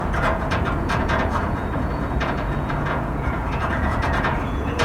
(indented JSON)
{
  "title": "Wind rocking metal discarded from a building site, Údolní, Praha, Czechia - Wind rocking a large piece of metal discarded from a building site",
  "date": "2022-04-06 11:03:00",
  "description": "The old brewery at Braník is spectacular industrial building fallen into disrepair when the business closed. Fortunately, it is currently being renovated and much of it is a building site.\nBuilding materials, pieces of scaffolding are lying around. This recording is a long piece of metal guttering being rocked percussively in the wind.",
  "latitude": "50.03",
  "longitude": "14.41",
  "altitude": "203",
  "timezone": "Europe/Prague"
}